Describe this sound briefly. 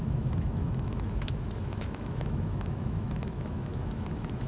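Steady low rumble of a car driving on a wet road, heard from inside the cabin, with scattered faint clicks.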